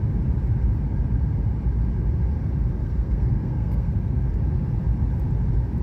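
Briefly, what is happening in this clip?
Airliner cabin noise on descent: the steady low rumble of the Boeing jet's engines and the airflow over the fuselage, heard from a window seat inside the cabin, with a faint steady high whine.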